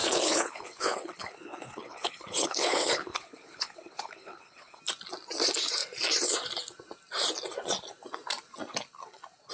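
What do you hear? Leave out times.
A man chewing mouthfuls of rice and meat curry with his mouth open, close to the microphone: wet smacking and crunching in irregular bursts with short pauses.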